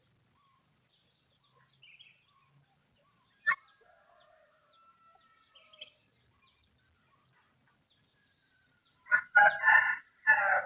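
Helmeted guineafowl calling: faint scattered chirps, then a loud burst of harsh calls in two parts near the end. A single sharp click comes about four seconds in.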